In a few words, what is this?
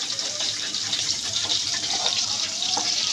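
frying oil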